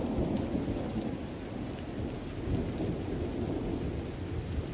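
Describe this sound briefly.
Steady rain with fine drop ticks, under rolling thunder.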